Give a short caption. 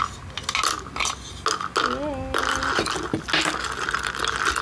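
Ice cubes dropping into a plastic cup of milk tea and a spoon stirring them, making many sharp irregular clinks and clicks.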